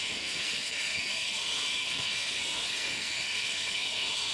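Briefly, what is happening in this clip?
Douglas A-4C Skyhawk's Wright J65 turbojet running, a loud steady high-pitched whine over a roar.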